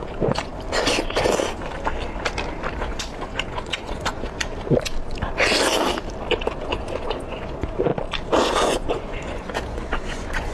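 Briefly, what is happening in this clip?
Eating sounds: wet chewing, biting and slurping of chopped-chili oysters taken off skewers.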